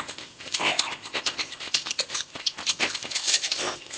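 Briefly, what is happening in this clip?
Close-up eating sounds: wet chewing and lip-smacking of rice and lettuce-wrapped meat, with slurped sips of a drink, in a dense run of small clicks.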